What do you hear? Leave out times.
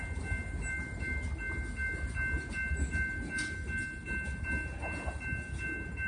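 Freight train of tank cars and covered hopper cars rolling through a grade crossing, its wheels rumbling and clacking over the rails. Over it the crossing's warning bell rings on without a break, a steady high ringing.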